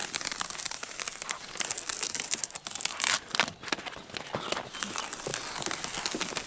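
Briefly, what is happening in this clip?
Bark being torn off a mimosa trunk by hand in long strips.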